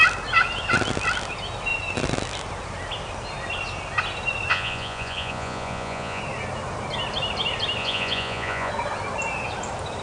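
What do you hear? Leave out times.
Wild turkeys calling, with other birds calling in the background.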